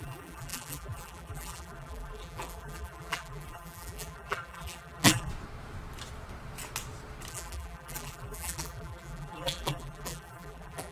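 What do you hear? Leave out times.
Trading cards and packs being handled and sorted by hand on a table: faint scattered clicks and taps.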